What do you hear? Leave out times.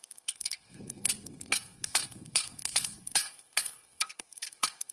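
Hammer striking a hot steel rod being forged into a ground spike.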